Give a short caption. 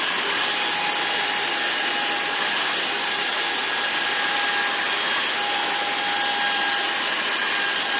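Electric hair clippers running steadily: an even motor whine over a hiss.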